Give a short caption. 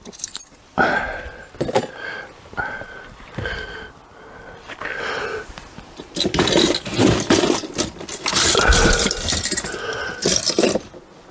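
Rubber pike lures rigged with metal treble hooks being handled and laid out on a bench.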